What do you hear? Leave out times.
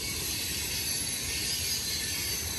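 Cars of a long freight train rolling past, their wheels squealing on a curve in high, wavering tones over a steady low rumble.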